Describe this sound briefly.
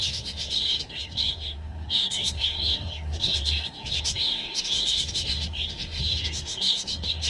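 Budgerigars chattering and warbling in a continuous run of fast, high chirps with only brief breaks, typical budgie courtship chatter from a pair billing beak-to-beak.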